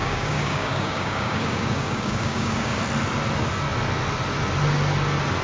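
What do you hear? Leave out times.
A minivan's engine running at low speed during slow parking manoeuvres, heard as a steady low rumble under outdoor hiss.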